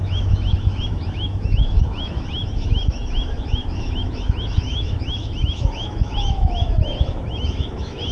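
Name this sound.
bird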